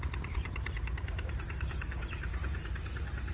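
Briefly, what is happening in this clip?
An engine running steadily.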